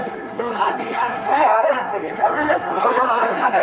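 Chatter: several voices talking over one another at once.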